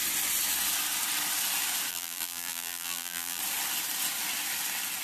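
Onions and capsicum coated in a freshly added soy-chilli sauce sizzling steadily in a hot frying pan while being stirred with a spatula.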